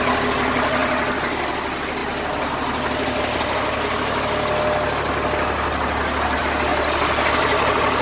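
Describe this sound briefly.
LMTV military truck's six-cylinder turbo diesel idling steadily while its compressor refills the drained air tanks.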